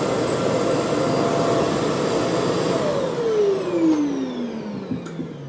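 Hoover WindTunnel Air Lift upright vacuum cleaner running on carpet. About halfway through it is switched off and the motor winds down, a falling whine that fades over the next few seconds.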